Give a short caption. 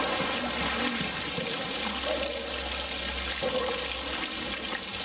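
Water splashing and sloshing in a polar bears' pool.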